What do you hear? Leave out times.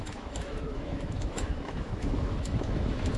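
Wind buffeting the microphone of a camera riding on a mountain bike, with steady clicking and rattling from the bike on rough trail.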